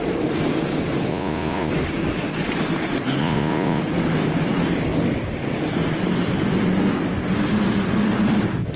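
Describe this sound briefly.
Wind buffeting the microphone and fat-bike tyres rolling over packed snow on a downhill run, a steady rushing noise.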